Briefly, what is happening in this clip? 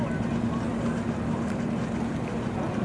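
Outboard motors on center-console boats running at low speed through a channel, a steady engine hum with wind and water noise.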